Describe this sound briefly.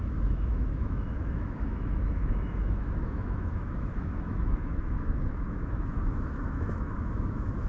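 Steady low outdoor rumble.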